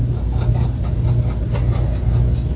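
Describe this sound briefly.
Soft makeup-type brush rubbing in short strokes over a plastic model ship's hull, blotting off the excess acrylic wash.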